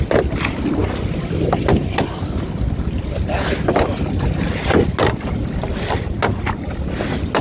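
Steady low rumble of a small open boat on choppy water with wind on the microphone, broken about seven times by short sharp knocks and slaps as a trammel net is fed over the gunwale, the loudest about one and a half and four and a half seconds in.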